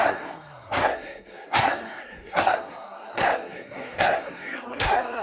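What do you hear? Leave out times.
Matam.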